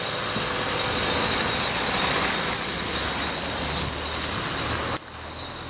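John Deere 810D forwarder driving past loaded with pulpwood: its diesel engine running under the rattle and clatter of snow chains on its tyres against the road. The level drops suddenly near the end.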